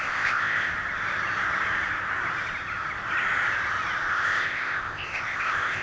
Neuflize - Corneilles
L'hiver, à la tombée du jour, des centaines de corneilles s'installent pour la nuit dans un bois de peupliers.